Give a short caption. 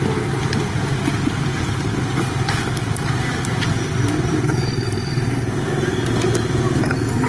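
Steady low rumble like a running motor vehicle engine, with scattered small clicks and crackles.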